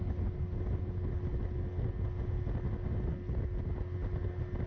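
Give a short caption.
A boat motor running steadily under wind noise on the microphone.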